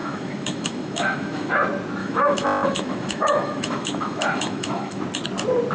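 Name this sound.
computer input clicks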